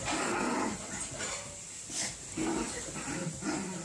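Pinscher dog making short, irregular whimpering and barking sounds while play-fighting with a cat, with one sharp click about two seconds in.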